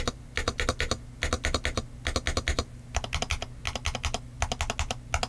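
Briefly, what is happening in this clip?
Mechanical keyboard typing on an MK80 Max with Gateron Milky Yellow Pro linear switches and dye-sub PBT Cherry-profile keycaps.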